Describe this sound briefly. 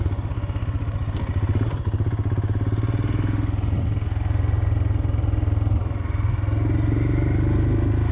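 Royal Enfield Himalayan's single-cylinder engine running as the motorcycle is ridden at low speed, the engine note swelling and easing off several times with the throttle.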